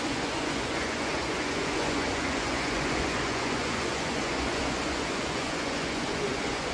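Rain falling on a sheet-metal roof: a steady, even hiss of drops striking the metal.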